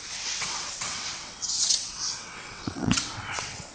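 Paper and book pages rustling as a Bible is leafed through to a passage, with a couple of soft low thumps about three seconds in.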